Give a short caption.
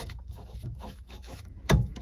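Small tubing cutter being turned around a copper refrigerant line: the cutting wheel rubs and scrapes as it scores the copper.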